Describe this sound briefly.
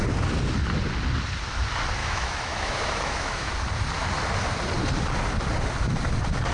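Wind buffeting the microphone of a camera carried by a downhill skier, a continuous rumbling rush.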